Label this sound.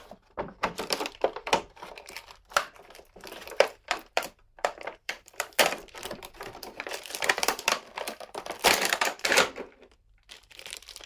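plastic packaging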